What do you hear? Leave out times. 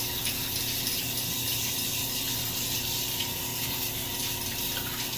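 Water running steadily from a handheld sprayer hose in a tub, spraying onto a dog's coat.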